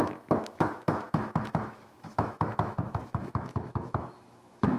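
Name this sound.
hammer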